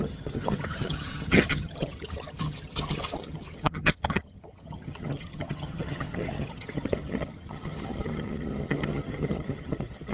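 A hooked bass splashing at the water's surface as it is played toward a fishing boat, over wind rumbling on the microphone. A few sharp knocks stand out, the loudest pair about three and a half seconds in.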